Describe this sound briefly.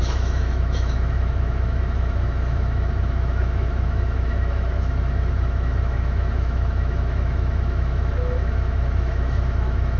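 DAF DB250 double-decker bus's diesel engine idling steadily.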